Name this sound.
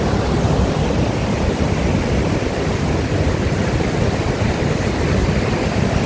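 waterfall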